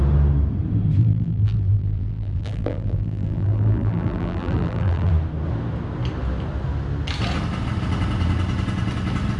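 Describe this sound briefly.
Honda Dio AF27 scooter's two-stroke engine, newly fitted with a 48mm TWH big bore cylinder kit, starting for the first time after the build.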